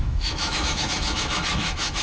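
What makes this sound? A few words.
ratchet wrench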